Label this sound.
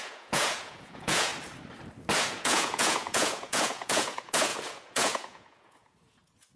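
shotgun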